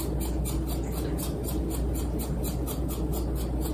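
Shaker-top spice jar of pepper being shaken over food: a quiet, even rattle at about five shakes a second.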